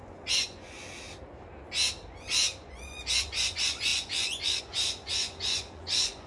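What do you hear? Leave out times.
Parrots screeching.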